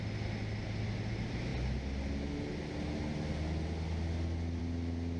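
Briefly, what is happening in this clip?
Cessna 172's engine and propeller droning steadily as heard inside the cockpit in flight.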